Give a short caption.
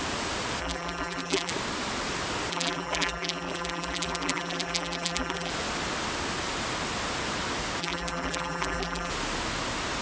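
Fast mountain stream rushing and cascading over rocks close by: a loud, steady rush of water.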